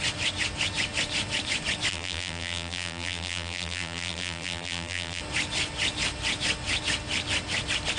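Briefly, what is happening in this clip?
Fire-by-friction hand drill.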